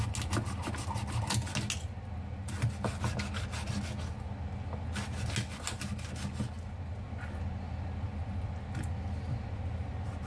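A large kitchen knife cutting up a raw chicken on a wooden cutting board: irregular knocks of the blade striking the board, with scraping and rubbing as the pieces are handled, over a steady low hum.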